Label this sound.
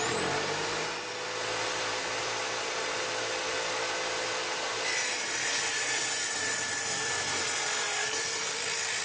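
table saw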